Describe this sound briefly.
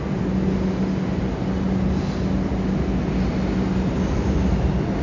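Kolkata Metro train running alongside an underground platform.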